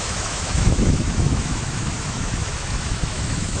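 Water rushing and splashing down over rocks in a small spring-fed cascade: a steady rushing noise with a heavy low rumble, a little louder about a second in.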